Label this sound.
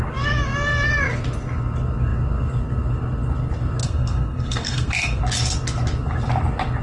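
cat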